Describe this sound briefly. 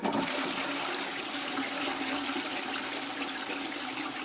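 A toilet flushing.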